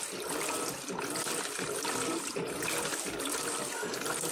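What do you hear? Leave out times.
Water and clothes sloshing and churning in the drum of an Electrolux 15 kg top-loading washing machine as its agitator works the load during the wash cycle; a steady, irregular swishing.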